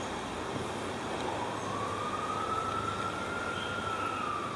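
A single siren wail that rises slowly in pitch, peaks about three and a half seconds in, then falls, over a steady background hiss.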